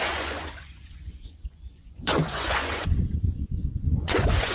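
Water splashing and sloshing as a long hooked pole is dragged through a shallow flooded ditch to haul out a fish trap, in a few separate swishes. A low rumble joins from about three seconds in.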